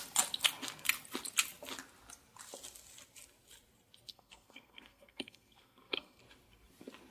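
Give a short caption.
Close-miked crunching and chewing of seasoned fried chicken: crisp bites into the coating, one after another, with wet chewing in between.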